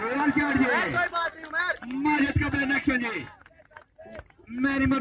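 A single sharp crack of a cricket bat striking a taped tennis ball just after the start, followed by men's voices calling out over the play.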